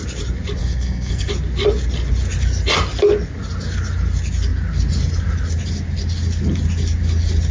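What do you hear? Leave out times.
Soft rustling and scraping of yarn on a small 1.90 mm crochet hook as single crochet stitches are worked, over a faint low hum. A few short sharp clicks or knocks break in.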